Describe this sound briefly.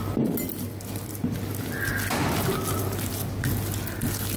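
A hand mixing and squeezing a thick gram-flour batter with cashews in a glass bowl, with scattered knocks and clinks against the glass.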